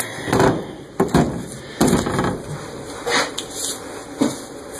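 Handling noises from objects being moved on a work surface: a series of sharp knocks and clatters, most of them in the first second and a half, then fainter ones spaced about a second apart.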